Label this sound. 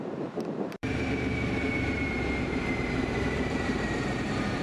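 diesel locomotive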